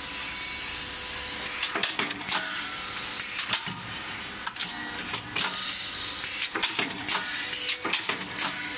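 CNC band-steel punching and shearing line running: a steady machine hum broken by irregular sharp clanks and clicks and short hissing bursts.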